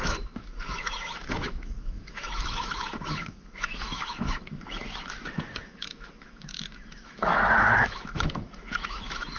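Irregular scraping and rustling with a few sharp clicks, from gear being handled aboard a fishing kayak; the loudest burst comes about seven and a half seconds in.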